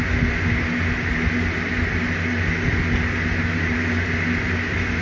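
A steady machine hum with a soft hiss, running unchanged throughout.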